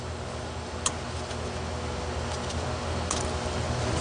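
Two sharp snips about two seconds apart, the second louder: cutters cutting through plastic factory zip ties on a wire harness. A steady low hum runs underneath.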